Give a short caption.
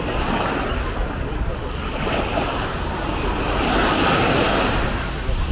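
Small Baltic Sea waves breaking and washing up on a sandy shore.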